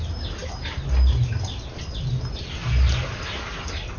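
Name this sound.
ambience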